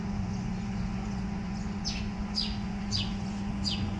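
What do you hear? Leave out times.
A bird calling over and over.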